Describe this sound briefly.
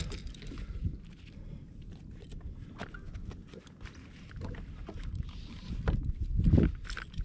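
Water lapping and sloshing against a plastic sit-on-top kayak at sea, with wind rumbling on the microphone and scattered knocks and clicks of gear being handled on the deck.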